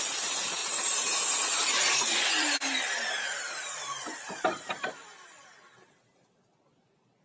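Sliding compound mitre saw cutting through an old pallet board, then the blade spinning down with a falling whine after the cut ends abruptly. A few knocks of wood come as the cut board is moved.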